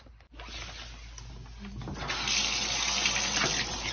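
Water running in a bathtub shower, a steady rushing spray that starts about half a second in and grows louder about two seconds in.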